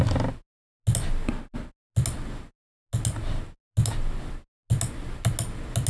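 Computer mouse and keyboard clicking in short spurts as lines are picked and erased in a 3D modelling program. Each spurt cuts off suddenly into dead silence.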